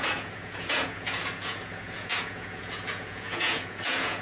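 Metal parts being fitted onto the Triton Mk 3 saw bench's table as it is reconfigured: about five separate knocks and clatters, the loudest near the end.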